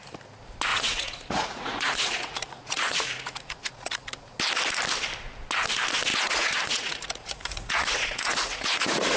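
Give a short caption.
Rifle fire from a firing line of several shooters.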